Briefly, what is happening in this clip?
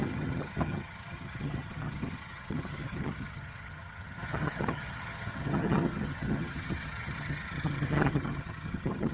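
Land Force walk-behind cultivator's small engine running steadily under load as it tills furrows and ridges, with uneven low rumbling surges over it.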